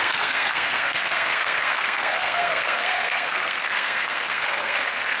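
Large audience applauding, a dense steady clapping, with a faint single voice rising above it briefly about two and a half seconds in.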